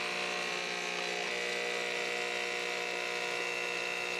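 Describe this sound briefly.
Capsule coffee machine's pump running steadily as it brews coffee into a mug, a loud, even buzzing hum.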